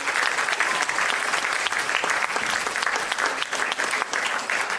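Audience applauding: a dense, steady clapping from a hall full of people.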